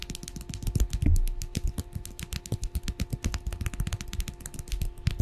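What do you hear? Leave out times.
ASMR hand sounds close to a condenser microphone: a fast, dense run of fingertip taps and scratches.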